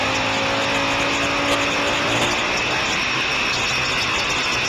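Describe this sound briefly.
Motorcycle at speed heard from an onboard camera: a loud, steady rush of wind noise over the engine, whose pitch rises in a few pulls as it accelerates out of the corners.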